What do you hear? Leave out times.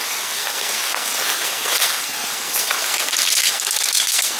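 Nylon dome tent being handled and pitched.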